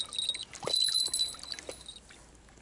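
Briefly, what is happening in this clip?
Steady buzz of flying insects over still water, with faint scattered high chirps.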